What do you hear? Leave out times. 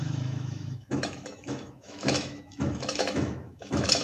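Reverse clutch drum of a Toyota A245E automatic transmission being turned and seated into its case: a run of irregular metallic clicks and clatter as the clutch plates and splines engage.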